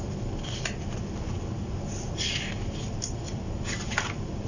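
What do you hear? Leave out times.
Pages of a thick, sticker-laden spiral-bound paper planner being turned quickly, one after another: a handful of soft paper swishes and flicks.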